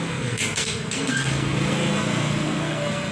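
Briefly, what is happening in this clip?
Steady low background hum.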